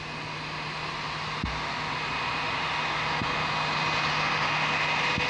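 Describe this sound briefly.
Twin IAE V2500 turbofans of a McDonnell Douglas MD-90-30 taxiing at idle.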